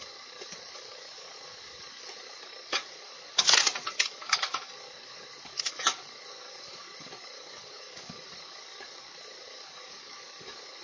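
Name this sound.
log splitter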